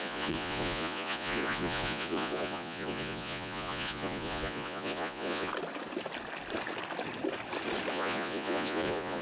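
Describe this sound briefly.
Small waves lapping and slapping against a fishing boat's hull.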